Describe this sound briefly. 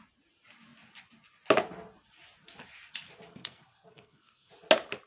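Small plastic toys knocking and clattering in the plastic bed of a toy dump truck as they are dropped in and handled.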